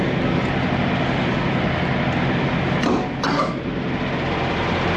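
Steady running noise of an idling semi-truck, with two sharp knocks about half a second apart around three seconds in.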